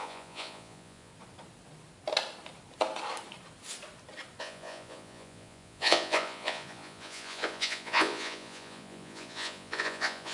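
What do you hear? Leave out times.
Small scissors snipping through cardstock in short, irregular cuts, with the paper rustling as it is handled and turned.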